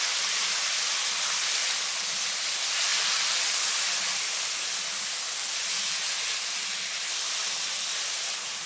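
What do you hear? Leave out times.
Freshly washed broad beans and potato cubes sizzling in hot oil in a kadhai, a steady hiss that slowly dies down.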